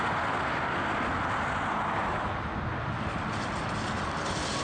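Road traffic: a steady rush of passing-vehicle noise that fades about two and a half seconds in. After a cut, a Komatsu PC290LC excavator running more quietly, with a few faint ticks.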